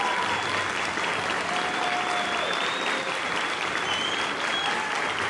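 Concert audience applauding steadily, with a few long whistles held over the clapping.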